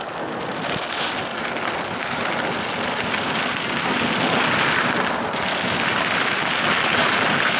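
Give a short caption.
Mountain bike rolling downhill on dry dirt single-track: a steady crackling rush of knobby tyres over dirt and small stones, with wind on the helmet-mounted microphone. Scattered clicks and rattles from the bike run through it.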